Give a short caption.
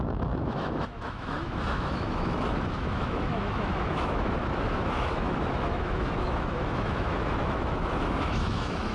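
Loud steady wind rushing over the camera microphone under an open tandem parachute, rising and falling in gusts as the canopy banks through steep turns.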